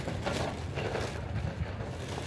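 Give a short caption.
Light rustling and soft knocks of hands handling seed potatoes and setting them down on loose potting soil in a hamper lined with garden fabric.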